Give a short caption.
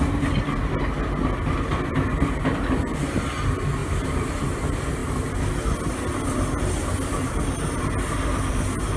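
Passenger train in motion: a steady rumble of steel wheels running on the rails.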